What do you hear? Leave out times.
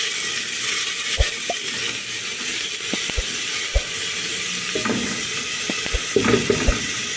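Diced onion sizzling in hot oil in a pot as it is stirred with a silicone spatula. A few light knocks of the spatula against the pot come at intervals.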